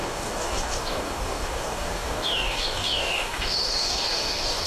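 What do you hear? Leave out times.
Songbird singing over a steady hiss.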